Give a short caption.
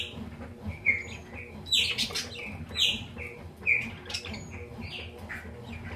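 Caged budgerigars calling.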